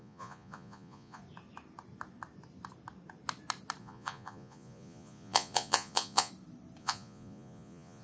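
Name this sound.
keycap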